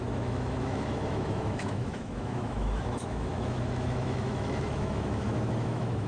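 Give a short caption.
Semi-truck diesel engine heard from inside the cab, first idling steadily.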